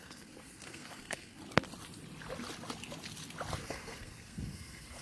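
Hands splashing and sloshing in shallow, weedy water, heavier in the second half, with a single sharp click a little under two seconds in.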